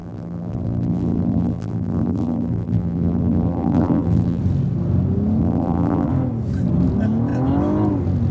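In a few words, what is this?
car engine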